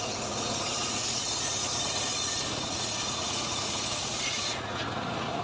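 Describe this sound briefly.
Homemade table circular saw ripping lamtoro (leucaena) wood into planks.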